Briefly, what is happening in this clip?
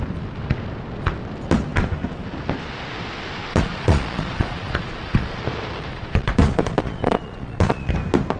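Aerial display fireworks bursting overhead: more than a dozen sharp bangs at irregular intervals, some coming in quick runs of two or three, with a low rumble trailing the bigger ones.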